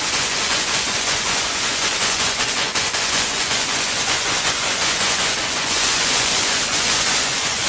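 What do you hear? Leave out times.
Analog TV static.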